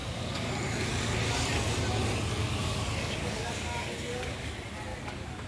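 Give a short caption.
A motor vehicle passing on a nearby road.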